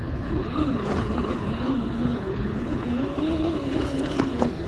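Axial SCX10 III Jeep JLU RC crawler's electric motor and gear drivetrain whining as it crawls over rock, the pitch rising and falling with the throttle. A few sharp clicks come through, the loudest near the end.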